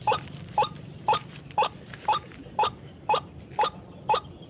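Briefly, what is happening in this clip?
Calls of a white-breasted waterhen, played as a trapping lure. The calls open with a fast, throaty chatter.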